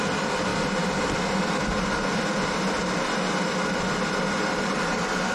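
Steady whirring hum of the EcoFlow EF DELTA portable power station's cooling fans while it charges from a 12V socket at about 88 W.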